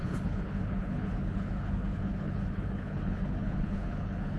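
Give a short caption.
A steady low machine hum with no distinct events.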